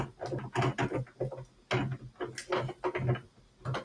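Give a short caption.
Threaded caster stems being screwed into the hollow plastic legs of a utility cart: rapid runs of clicking and grinding, in spurts broken by short pauses.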